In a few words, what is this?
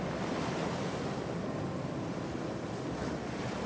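ocean waves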